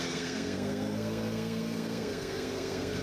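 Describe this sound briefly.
ATV engine running under way on a gravel track. Its pitch rises and falls with the throttle several times, over a steady rushing noise.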